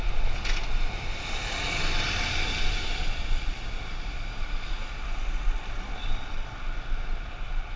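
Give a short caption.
City road traffic heard from a moving bicycle: cars and a bus passing close by, over a steady low rumble of wind on the camera's microphone.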